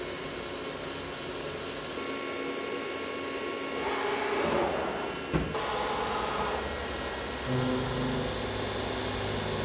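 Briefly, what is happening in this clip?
Steady hum of a CNC milling machine running, with several fixed tones.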